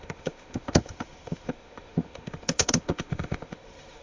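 Typing on a computer keyboard: a run of quick key clicks, densest around three seconds in, thinning out near the end.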